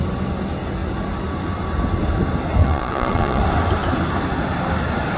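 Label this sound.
jet airliner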